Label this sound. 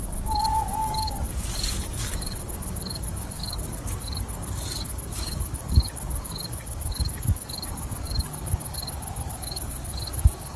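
cricket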